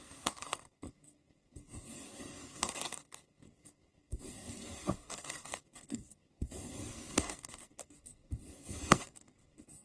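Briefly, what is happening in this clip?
Kinetic sand being cut and pressed.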